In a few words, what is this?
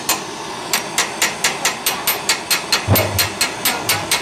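metal tapping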